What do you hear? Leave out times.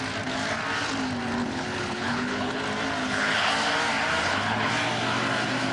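Off-road 4x4 truck's engine revving hard while churning through a mud bog pit. Its pitch climbs and falls again and again as the throttle is worked and the wheels spin in the mud.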